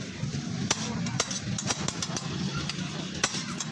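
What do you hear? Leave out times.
Metal spatula striking and scraping a steel flat-top griddle, about ten sharp clinks at irregular intervals, over a steady low rumble.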